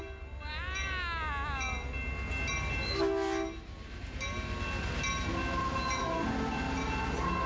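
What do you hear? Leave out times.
Diesel locomotive's air horn sounding a chord in three short blasts.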